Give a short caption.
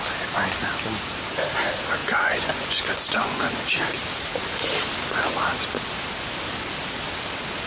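Rainforest insects keeping up a steady high-pitched drone, with faint scattered rustles and clicks close by.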